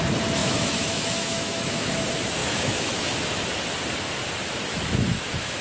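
Storm waves crashing over a seawall, a loud steady rush of breaking surf and spray, with seawater washing across the road. A low thump about five seconds in.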